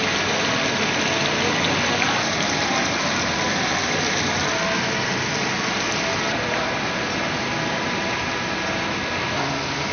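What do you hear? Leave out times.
Water running down a stone water-wall fountain and splashing into its basin: a steady, rain-like splashing hiss.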